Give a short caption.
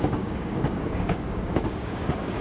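Sanyo Electric Railway electric train passing close by, its wheels clacking over rail joints.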